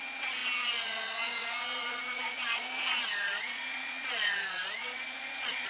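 Drill Doctor drill-bit sharpener's motor running with a steady hum while a drill bit in its chuck is ground on the diamond wheel as the chuck is turned. The grinding rasp comes in about half a second in, and the motor's pitch dips twice as the bit loads it. A quick run of clicks follows near the end.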